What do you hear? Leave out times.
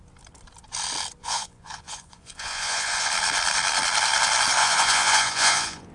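A hand-worked metal ratchet on the lifting chain, clicking: a few short bursts.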